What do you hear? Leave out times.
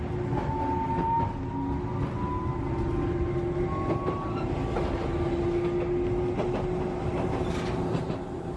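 Tokyu Setagaya Line tram (a 300 series car) running along its track, heard from inside the car: a steady rumble of wheels on rail with the traction motors' whine.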